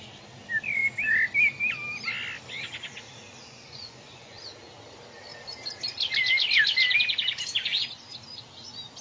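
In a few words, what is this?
bird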